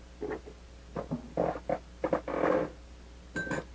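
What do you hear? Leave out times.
Close-up eating noises.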